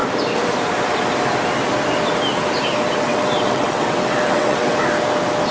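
Outdoor yard ambience: a steady background hiss with small birds giving short chirps here and there, and a faint steady hum underneath.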